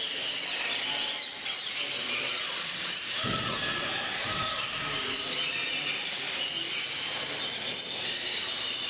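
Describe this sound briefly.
Many caged parakeets and parrots calling at once: a dense, continuous chatter of overlapping high calls.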